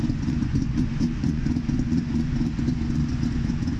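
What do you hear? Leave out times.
Tuk-tuk's small engine idling steadily with an even, pulsing beat, heard from the passenger seat while the three-wheeler waits at a red light.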